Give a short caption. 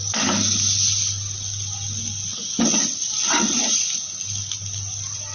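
Chopped onion mixture sizzling in oil in a nonstick frying pan while a spatula stirs and scrapes it, with frequent clicks and taps of the spatula against the pan.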